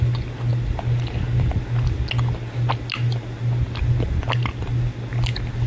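Close-up chewing of chocolate, with scattered small mouth clicks, over a steady low hum.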